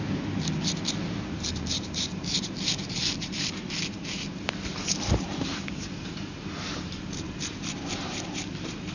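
Cut-throat razor scraping through lathered beard stubble in many short, crisp strokes, in two runs with a pause between them. One dull thump about five and a half seconds in.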